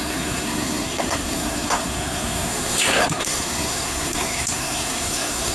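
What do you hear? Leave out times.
Sony Trinitron KV-1722 portable colour TV powering up straight from the mains.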